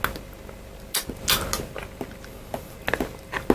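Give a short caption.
Metal spoon scraping and clicking against the sides of a plastic yogurt cup as the yogurt is eaten.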